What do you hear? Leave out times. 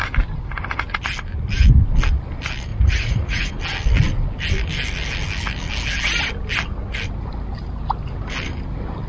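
Fishing reel ratcheting in irregular bursts.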